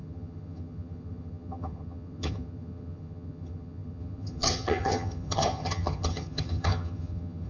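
Metal fork scraping and tapping in a clear plastic tub of bean salad, dishing it onto a plate: a quick run of sharp clicks and knocks about four and a half to six and a half seconds in, then two more knocks near the end.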